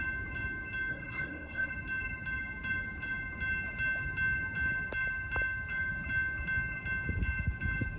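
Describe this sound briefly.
Railroad crossing bell ringing steadily as a BNSF local train approaches.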